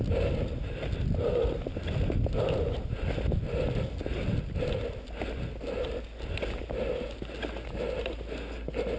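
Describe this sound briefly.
Cross-country skis and poles working on a snowy trail in a steady, rhythmic stride, with a regular beat of swishes and pole clicks.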